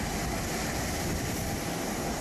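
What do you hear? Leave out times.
Loud jet aircraft engine noise.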